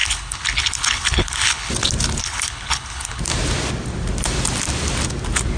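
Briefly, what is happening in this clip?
Homemade slime being mixed and worked, giving a quiet, irregular run of sticky crackles and clicks.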